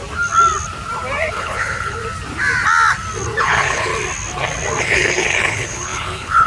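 A pack of dholes feeding on a sambar deer carcass, giving short high squealing calls off and on, the loudest about two and a half seconds in.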